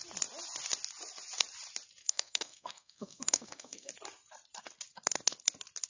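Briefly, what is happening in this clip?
Wood campfire burning, crackling with many irregular sharp pops and snaps, with stretches of soft hissing.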